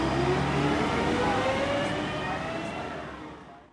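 Volvo B10M Mk3 bus with a ZF automatic gearbox accelerating away from a stop, its underfloor six-cylinder diesel rising in pitch, dropping once about a second in as the gearbox changes up, then climbing again. The sound fades out over the last second or so.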